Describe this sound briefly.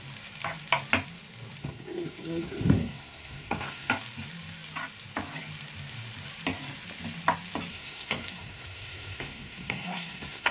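Chopped garlic and onion sizzling in oil in a non-stick frying pan, with a spatula scraping and tapping against the pan as it stirs them.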